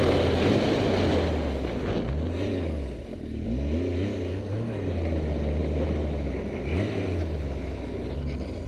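Ski-Doo snowmobile engine heard from the rider's seat, running hard at first, then easing off with several quick revs up and down as the sled slows.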